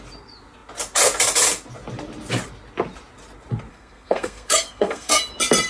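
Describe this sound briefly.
Kitchen handling sounds: a cupboard opening and closing, and dishes and cutlery clinking.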